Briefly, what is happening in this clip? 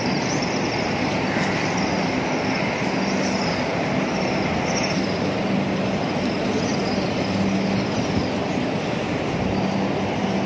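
Steady outdoor background noise with a low hum, and faint short high chirps now and then.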